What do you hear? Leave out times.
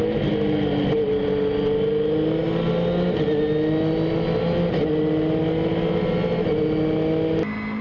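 Race-prepared Dacia Duster's engine at full throttle up a mountain road, climbing in pitch and dropping back at each gearshift.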